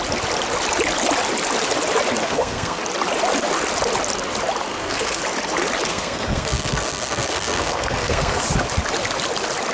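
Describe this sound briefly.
Small stony river running steadily past, a continuous rush and trickle of shallow water.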